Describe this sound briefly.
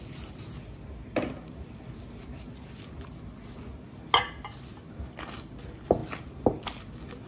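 Dough being mixed and kneaded by hand in a glass mixing bowl, with a handful of sharp clinks and knocks against the glass.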